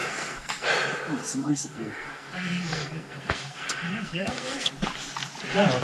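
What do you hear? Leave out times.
Boots and hands scuffing and tapping on rock while scrambling, with gear rustling close to the microphone.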